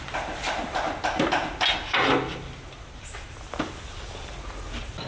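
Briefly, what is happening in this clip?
A steel frame piece being handled and set into place with a few light metal knocks and clicks.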